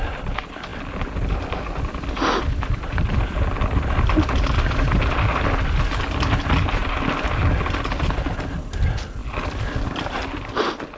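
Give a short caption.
Mountain bike riding down a rocky trail: a continuous rattle and clatter of tyres and bike over rough ground over a heavy low rumble.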